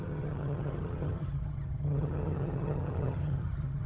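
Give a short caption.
Honda PCX 150 scooter's single-cylinder engine pulling away and picking up speed, heard with a heavy low rumble on the helmet-mounted camera.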